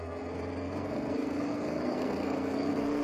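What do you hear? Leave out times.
A Formula Vee's air-cooled Volkswagen flat-four engine at racing revs, heard from the cockpit. The note climbs.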